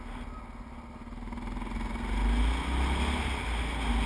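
Dirt bike engine running while riding, its pitch rising as the rider accelerates about two seconds in, with wind rumble on the microphone growing louder along with it.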